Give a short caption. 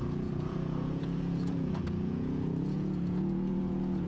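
A motor vehicle's engine running while under way, its pitch rising and falling again and again as the throttle and speed change.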